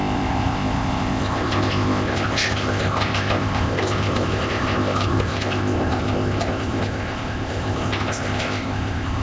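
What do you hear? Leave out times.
Komatsu PC50UU mini excavator's diesel engine running steadily as the machine travels on its crawler tracks, with scattered sharp clanks from the undercarriage.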